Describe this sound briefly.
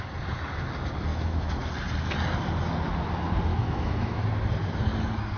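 Road traffic on a wet street.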